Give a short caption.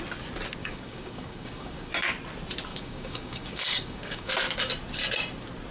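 Forks clinking and scraping against plates while eating, with scattered sharp clicks and light rattles, a few of them much louder than the rest.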